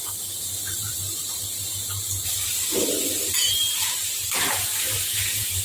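Shredded taro strips sizzling in hot oil in a wok, stirred with a metal spatula. About halfway through, the metal clinks sharply against the wok twice, a second apart.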